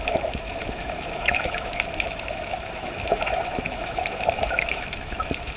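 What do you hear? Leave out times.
Underwater sound through a GoPro's waterproof housing while snorkeling over a reef: a muffled, steady water hiss and rumble with scattered faint clicks and crackles.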